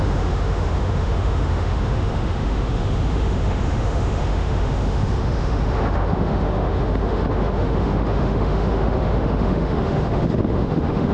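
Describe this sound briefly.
Wind buffeting the microphone on a moving vehicle, with engine and road noise underneath: a loud, steady, low rushing noise.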